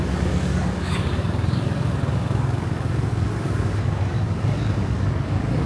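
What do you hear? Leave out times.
Road traffic on a city street: a steady low rumble of passing vehicles.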